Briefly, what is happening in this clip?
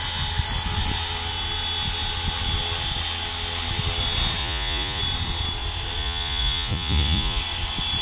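Flywing FW450 V3 electric RC helicopter in flight: a steady high whine from its brushless motor and the whir of the rotor blades.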